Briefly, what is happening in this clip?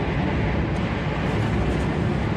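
Steady, loud background rumble and hiss of a metro station, with faint voices.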